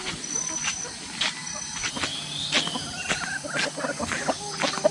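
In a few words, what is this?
chickens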